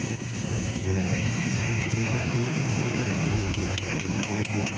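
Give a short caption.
Electric arc welding on a motorcycle's kick-start lever where it meets the kick shaft.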